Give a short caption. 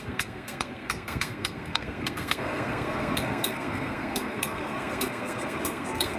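Sharp metal-on-metal knocks in quick succession as a motorcycle clutch housing is tapped true in a lathe's chuck.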